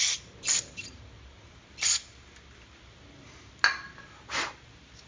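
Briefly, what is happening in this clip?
Aerosol carburetor cleaner hissing out through an extension straw in about five short spurts, one opening with a sharp click, blowing out the air bleed passages of a small Briggs & Stratton lawnmower carburetor.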